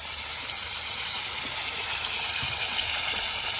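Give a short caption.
Steaks frying in garlic butter, sizzling steadily in a small pan on a gas canister camping stove.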